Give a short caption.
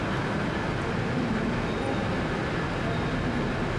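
Siemens Vectron electric locomotive standing at the platform with its train, giving a steady running hum.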